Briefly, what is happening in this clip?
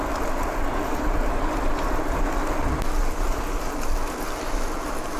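Wind buffeting an outdoor microphone.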